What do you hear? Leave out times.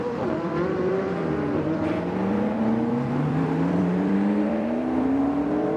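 McLaren supercars' twin-turbo V8 engines accelerating away one after another. The engine note climbs, drops at each upshift and climbs again, over and over as successive cars pull off.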